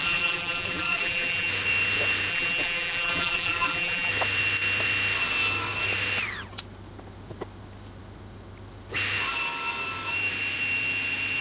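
Table saw running with a steady high whine while ripping maple blocks square. About six and a half seconds in it winds down with falling pitch, then starts up again a couple of seconds later and carries on cutting.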